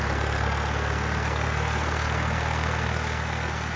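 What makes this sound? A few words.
truck engine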